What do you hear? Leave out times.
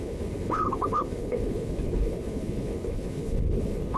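Zebra dove cooing.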